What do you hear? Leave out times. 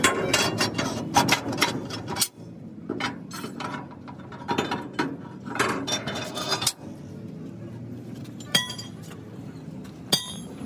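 Steel leaf-spring leaves of a truck spring pack clinking and knocking against each other as they are handled and lined up.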